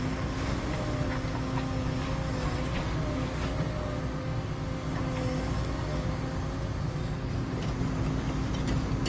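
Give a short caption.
Caterpillar 335 excavator's diesel engine and hydraulics running steadily under load while it works.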